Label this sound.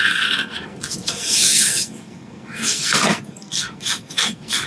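dip pen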